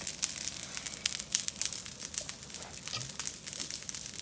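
Wood fire crackling, with a dense, irregular run of sharp pops and snaps.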